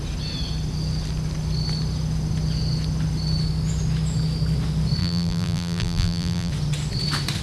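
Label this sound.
insect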